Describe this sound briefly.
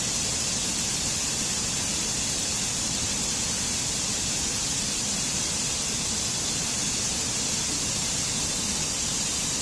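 Rushing water of a rocky stream cascading over boulders, a loud, steady rush.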